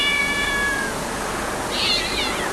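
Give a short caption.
Two high-pitched animal calls.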